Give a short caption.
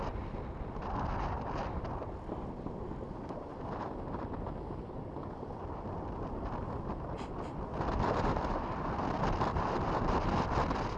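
Wind rushing over the microphone of a camera riding on a fat bike, mixed with the hiss of tyres on packed snow and a few small knocks.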